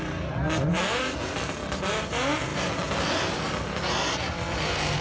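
Car engine revving in repeated quick blips, its pitch rising and falling several times, with a few sharp cracks in between.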